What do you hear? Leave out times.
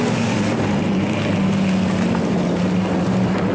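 Several high-performance cars accelerating hard one after another, engines revving up through the gears with steep rising pitch climbs.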